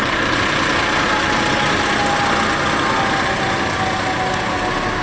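Fire truck engine idling steadily, with a thin tone slowly falling in pitch through the second half.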